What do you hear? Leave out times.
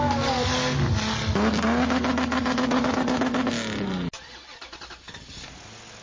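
Tubular off-road buggy's engine revving hard as it drives through deep mud, its pitch climbing, holding and falling several times.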